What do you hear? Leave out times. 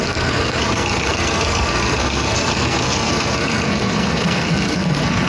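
Skoda Fabia's 1.4-litre 16-valve four-cylinder petrol engine idling steadily, with a faint rapid ticking over it.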